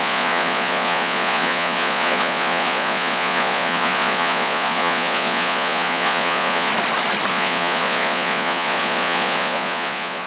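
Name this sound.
river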